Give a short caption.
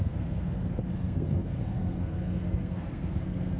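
Large container ship CMA CGM Mundra passing close by, its engines giving a steady low drone with a few held tones. Wind noise on the microphone.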